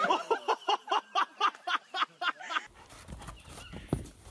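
A woman laughing in quick, loud, rhythmic bursts, cut off about three seconds in. Then a low rumble with a few dull thuds of a horse's hooves on sand.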